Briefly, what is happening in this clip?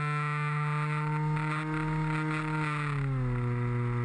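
Electric motor and two-blade propeller of a foam RC model plane, heard close up from the plane's onboard camera: a loud, steady drone with a clear pitch.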